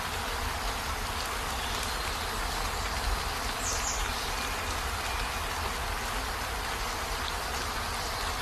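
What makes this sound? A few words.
rain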